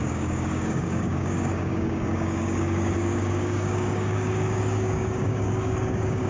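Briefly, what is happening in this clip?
Tractor engine running steadily under load, with a faint whine rising slowly in pitch.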